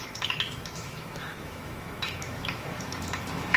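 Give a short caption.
Pakora batter sizzling and crackling in hot ghee on a flat tawa griddle, with scattered small pops.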